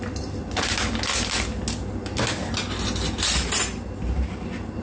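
Short bouts of crinkling and clicking as a plastic spice packet and a metal spoon are handled over a bowl while paprika is measured in. The sounds come in clusters about a second in, in the middle, and again after three seconds.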